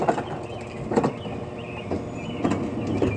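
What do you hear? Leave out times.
Plastic wheels of a toy ride-on car rolling and knocking on a plastic roller-coaster track as it is pushed uphill, several short knocks, over a steady mechanical hum.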